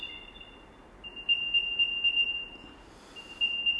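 Apple AirTag's built-in speaker playing its find-me sound: a high tone that starts faintly, comes in loud about one and a half seconds in, and runs in stretches of about a second and a half with a short break.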